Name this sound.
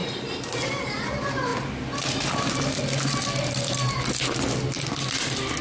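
plastic wrap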